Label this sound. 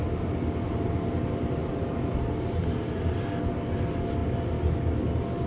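mechanical hum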